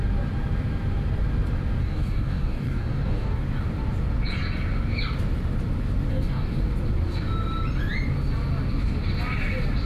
Zhabei District, Shanghai - Line 10 (Shanghai Metro)
from North Sichuan Road station to Yuyuan Garden station, Binaural recording, Zoom H6+ Soundman OKM II